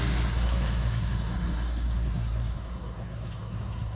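A truck's engine running close by, a low steady drone that eases off and gets quieter about three seconds in.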